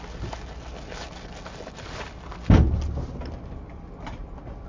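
Foil wrapper crinkling and rustling as hands peel it off a baseball, with one sharp thump a little past halfway.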